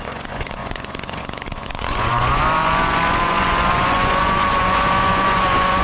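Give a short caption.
Small Yanmar two-stroke brush-cutter engine being pull-started.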